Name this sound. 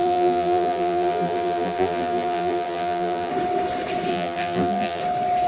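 dough mixer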